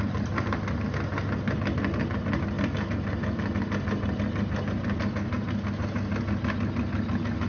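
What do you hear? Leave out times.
Motor-driven meat grinder running steadily while its auger crushes chalk into powder: a constant low motor hum under a dense, even crackle of grinding.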